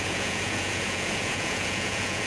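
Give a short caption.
Steady engine drone of a passenger ferry under way: an unchanging low hum beneath an even rushing noise.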